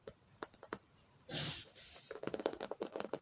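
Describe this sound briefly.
Long fingernails tapping and scratching on a white quilted handbag, many quick light ticks.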